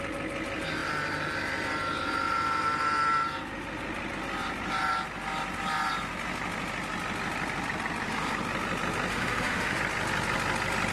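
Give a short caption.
Engine of a Ford E-350 bus running steadily with a moaning note, which the owner thinks may come from a front wheel sitting in a deep hole and loading the drivetrain.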